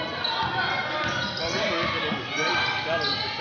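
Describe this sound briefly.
Basketball bouncing on a hardwood gym floor during play, over the overlapping voices and shouts of players and crowd filling a large gymnasium.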